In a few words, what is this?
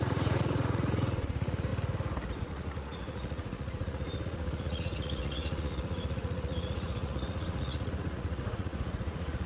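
bicycle riding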